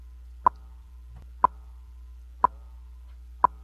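Radio Reloj's signature clock tick: a short, sharp tick exactly once a second, four times, over a low steady hum.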